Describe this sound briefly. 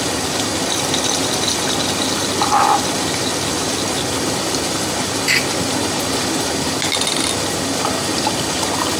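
Ground meat frying and sizzling in sauce in a pan.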